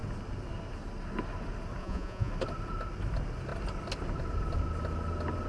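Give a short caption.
Road noise inside a moving car, picked up by the dashcam's microphone: a steady low rumble of engine and tyres, with tyre hiss on a wet road.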